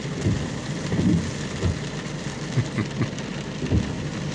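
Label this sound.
rain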